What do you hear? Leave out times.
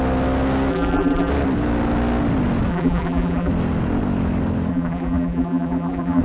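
Yamaha WR155R's single-cylinder engine running while riding, heard through an action camera's built-in microphone.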